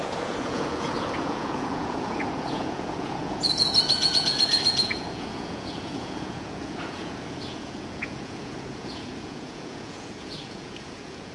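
Outdoor background noise that slowly fades, with scattered short bird chirps. About three and a half seconds in, a loud, rapid run of about ten high chirps lasts a second and a half.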